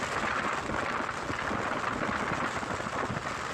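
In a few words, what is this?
wind and rain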